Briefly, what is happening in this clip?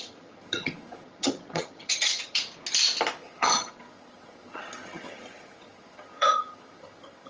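Glass beer bottle with a twist-off crown cap being opened and handled.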